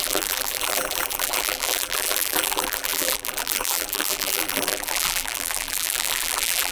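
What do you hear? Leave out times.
Clear plastic wrapping crinkling and rustling continuously as it is pulled off a bundle of bagged diamond-painting drills.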